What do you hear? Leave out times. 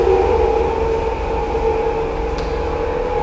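Atmospheric intro of a dark psytrance track: sustained droning tones over a steady low rumble, with no beat.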